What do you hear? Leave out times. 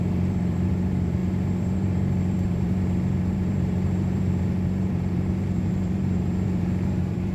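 1995 Ford 7.3 Powerstroke turbo-diesel V8 pulling hard under load while towing about 10,000 lb up a long grade with overdrive locked out, heard from inside the cab. It makes a constant deep drone at one steady pitch, through a 3.5-inch downpipe with no muffler or cat.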